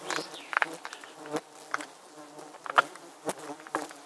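Flies buzzing close around the microphone, their drone swelling and fading as they pass, with a few sharp ticks among it. The loudest tick comes about three seconds in.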